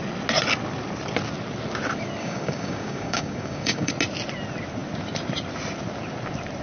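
A scattering of sharp clicks and knocks over a faint outdoor background, with three loud ones in quick succession about three and a half seconds in.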